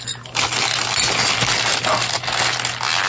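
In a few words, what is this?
plastic bag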